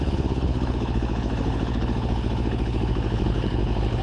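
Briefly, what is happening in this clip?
Suzuki GSX-RF 600 motorcycle engine in an off-road buggy, running at idle.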